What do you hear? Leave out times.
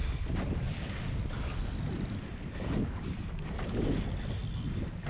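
Wind buffeting the microphone, with sea water sloshing against the boat's hull.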